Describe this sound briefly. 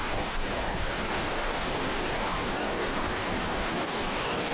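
Steady rush of ocean surf and wind, with wind rumbling on the microphone.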